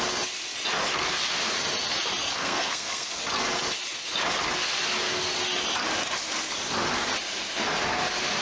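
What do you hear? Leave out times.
Big-bag packing machine and palletizer line running: a dense, steady hissing machine noise with frequent brief dips and a faint hum that comes and goes.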